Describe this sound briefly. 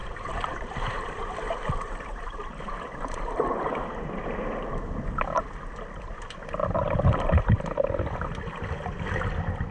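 Choppy sea water splashing and slapping against a waterproof action-camera housing at the surface, in short irregular bursts.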